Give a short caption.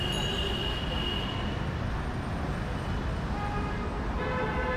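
City street traffic: a steady rumble of engines and tyres, with vehicle horns honking again and again in several different pitches.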